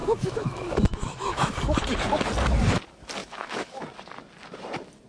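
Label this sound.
footsteps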